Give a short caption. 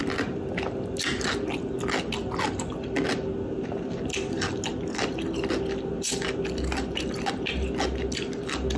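Close-miked biting and chewing of a crunchy baby dill pickle: irregular crisp crunches and wet mouth sounds. A faint steady hum runs underneath.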